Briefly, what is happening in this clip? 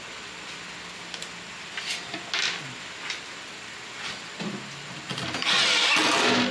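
Cordless drill boring into a wooden tabletop in short runs.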